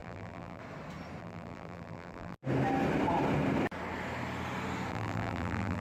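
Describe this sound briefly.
Street traffic heard in several short clips: cars and trucks driving by and pulling away from intersections, with engine hum and tyre noise. The recording cuts off abruptly several times as one clip gives way to the next.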